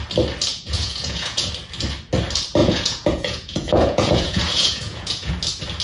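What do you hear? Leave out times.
Wooden spatula stirring oiled, seasoned pumpkin seeds in a bowl.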